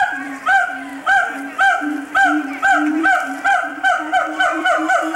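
A caged primate calling loudly in a rhythmic series of hoots, each rising then falling, about two a second at first and quickening toward the end, with a lower note sounding between the hoots.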